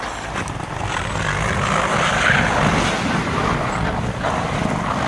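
Toyota Land Cruiser 100 SUV driving slowly over a frozen, rutted dirt track: a steady engine rumble with tyre noise, growing louder about two seconds in.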